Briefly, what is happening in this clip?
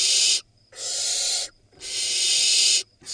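Barn owl nestlings screaming.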